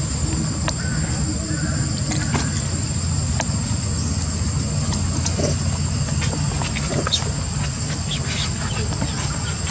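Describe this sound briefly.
Steady high-pitched insect drone over a low background rumble.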